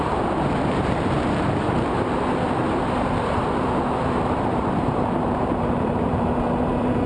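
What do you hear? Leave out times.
Wind rushing over the onboard camera of a SkyWalker 1900 FPV plane in flight.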